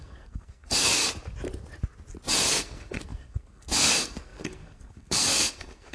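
Sharp, forceful exhalations, one about every second and a half, each timed to an explosive push-up with a medicine ball. Soft thuds of hands and ball landing on the mat come between them.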